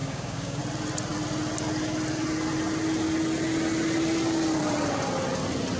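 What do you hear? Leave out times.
A motor engine running steadily with a low hum and rumble.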